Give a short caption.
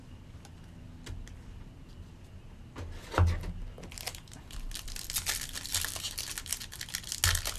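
Foil wrapper of a 2022 Topps Stadium Club Chrome card pack being torn open and crinkled by hand.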